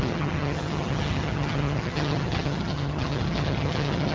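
Rapid gunfire and explosions overlapping in a dense, continuous din of battle.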